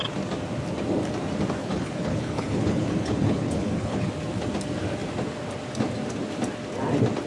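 Thunder rolling and rumbling through a thunderstorm, swelling in the middle, with a louder thump of thunder near the end, over rain falling and pattering.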